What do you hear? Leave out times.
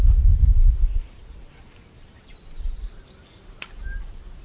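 Small birds chirping and calling in short whistled notes.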